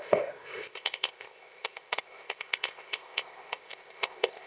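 Balloon whisk clicking and tapping against a plastic mixing bowl as a thick cookie-crumb batter is stirred with milk: irregular sharp taps, about three a second, the loudest just after the start.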